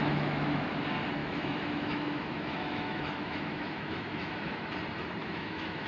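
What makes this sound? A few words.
freight train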